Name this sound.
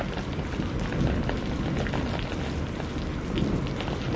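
rain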